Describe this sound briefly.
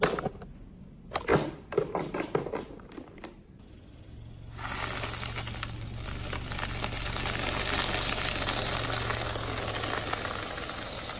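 Car tyre rolling over and crushing brittle objects: a run of sharp cracks and crunches, with a low rumble of the car in between.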